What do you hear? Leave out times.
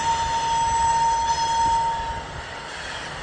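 Freight train of loaded rock hopper cars rolling slowly on curving track. Steel wheels squeal against the rail in a steady high tone over a low rumble of the diesel locomotives and cars.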